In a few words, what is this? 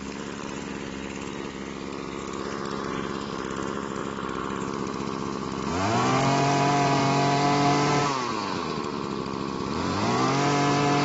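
brush cutter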